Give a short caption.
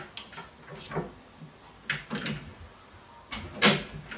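Irregular clicks and knocks of a pneumatic screen door closer's bracket being handled and fitted by hand at the door frame.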